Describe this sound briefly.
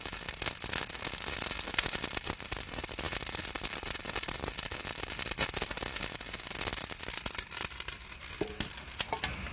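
King prawns roasting on a bed of coarse salt in a hot cast-iron cauldron lid: a dense, steady crackle and popping of the heated salt and sizzling shells.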